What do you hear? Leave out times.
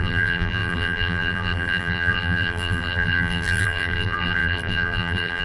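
Rolling noise of a bicycle ride: low wind and tyre rumble on the paved path, with a steady, evenly pulsing high whine over it.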